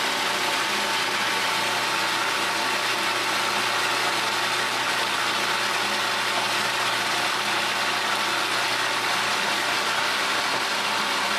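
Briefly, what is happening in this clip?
Cuisinart food processor motor running steadily at full speed, a constant whirring hum, as it emulsifies eggs and oil into an aioli.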